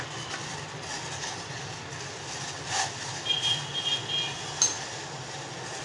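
Water and tea powder at a rolling boil in a steel pot on a gas burner, a steady bubbling over a low hum. A couple of faint knocks, and a short run of high beeps about three and a half seconds in.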